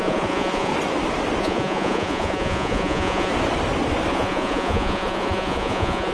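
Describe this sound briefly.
Steady rush of turbulent water pouring from under a bridge into a concrete channel, with wind rumbling on the microphone.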